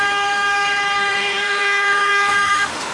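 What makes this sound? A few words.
vehicle horn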